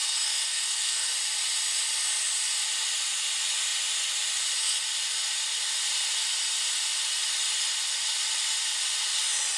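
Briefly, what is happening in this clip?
Brazing torch flame hissing steadily while it heats copper refrigerant pipe joints for brazing.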